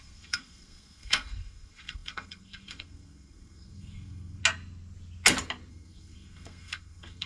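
Scattered metal clicks and clinks as hand tools work the drum-brake shoes and return springs on a truck axle during brake removal, the sharpest knock about five and a half seconds in, over a low steady hum.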